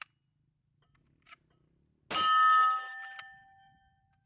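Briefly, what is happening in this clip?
Pistol shots fired slowly at a rack of AR500 steel plates.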